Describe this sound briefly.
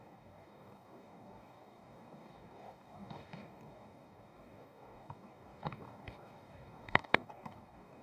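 Small creek flowing as a faint steady rush.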